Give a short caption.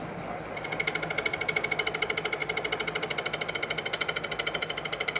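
Metal lathe running, turning a wooden handle blank, with a cutting tool taking two louder, chattering passes along the spinning wood.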